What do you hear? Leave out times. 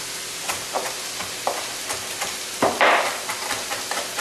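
Chef's knife chopping fresh parsley on a plastic cutting board.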